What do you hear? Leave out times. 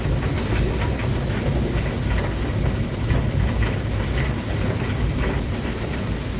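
Cab noise on the footplate of a Beyer Garratt narrow-gauge steam locomotive under way: a steady low rumble with scattered light knocks and rattles.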